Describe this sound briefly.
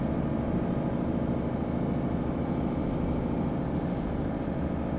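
Diesel engine of a Mercedes-Benz O 530 G Citaro articulated bus running as the bus is driven, a steady drone.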